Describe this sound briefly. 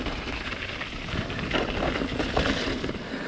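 Mountain bike running fast down a rough trail: tyres and bike rattling over stones and roots, with a few sharper knocks, under steady wind rushing over the microphone.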